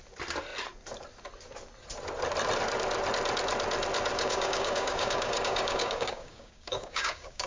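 Janome sewing machine stitching a dart through the cozy's fabric and batting, running steadily for about four seconds before stopping. A few short clicks come before it starts and after it stops.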